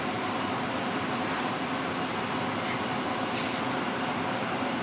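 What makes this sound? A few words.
kitchen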